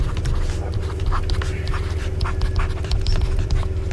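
Stylus tapping and scratching on a tablet screen while handwriting, a string of light, irregular clicks over a steady low hum.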